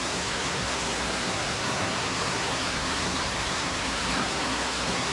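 Waterfall pouring: a steady, even rush of falling water with no change in level.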